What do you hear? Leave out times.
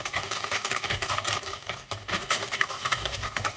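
Wire balloon whisk beating eggs and sugar by hand in a plastic mixing bowl: a fast, steady clatter and scrape of the wires against the bowl as the mixture is whipped until pale.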